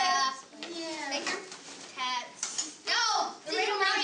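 Children's voices talking and calling out in a classroom, indistinct and overlapping.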